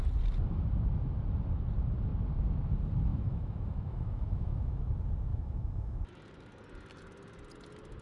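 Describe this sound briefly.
Wind rushing over the microphone with road noise, recorded at speed from a moving vehicle.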